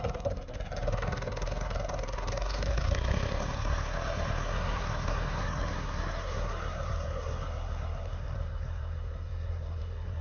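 Torpedo tractor's diesel engine running steadily under load as it pulls a three-metre field roller over tilled soil. The engine note grows a little fuller about three seconds in, then holds steady.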